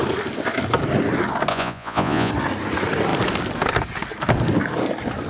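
Skateboard rolling on a mini ramp, a steady rumble of the wheels broken by several sharp clacks of the board.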